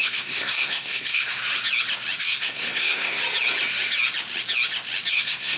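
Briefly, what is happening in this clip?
Battery-powered Moto Mister 48 oz sprayer running continuously, its small pump pulsing fast and evenly with a hiss of spray.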